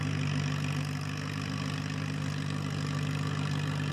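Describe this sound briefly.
Farmall M pulling tractor's engine running hard under load, dragging a weight sled. The pitch holds steady for most of the run.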